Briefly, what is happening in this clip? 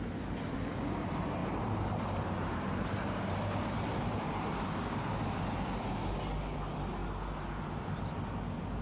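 Road traffic at a street intersection: cars and larger vehicles passing, with tyre and engine noise and a steady low engine hum throughout.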